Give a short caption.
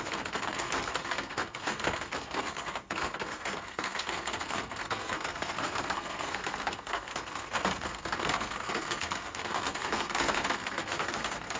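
Steady heavy rain: an unbroken stream of individual drops striking a hard surface, heard as dense, rapid tapping over an even hiss.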